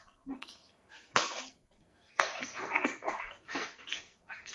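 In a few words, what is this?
exercise band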